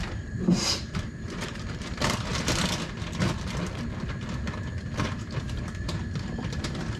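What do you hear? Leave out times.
Light, scattered taps and clicks as garlic slices and lemongrass stalks are dropped into a pot of water, over a faint steady high tone.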